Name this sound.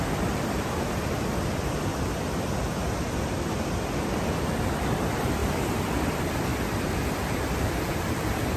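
waterfall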